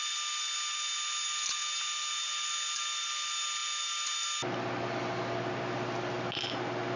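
A few light clicks and taps from small hand tools and a short piece of copper pipe being handled on a workbench, over a steady background hiss. The background noise changes suddenly about four seconds in, and a brief scrape comes near the end.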